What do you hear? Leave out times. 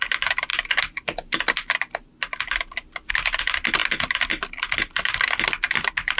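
Fast typing on a mechanical keyboard with Zeal Clickiez 40g switches in their tactile form, MT3 PBT keycaps on an FR4 plate in an aluminium case: a dense run of key clacks.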